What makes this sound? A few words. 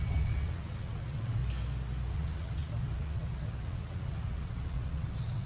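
insects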